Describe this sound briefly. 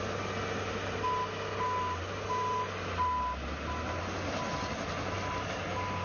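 Heavy diesel earthmoving machine running steadily with a deep engine drone.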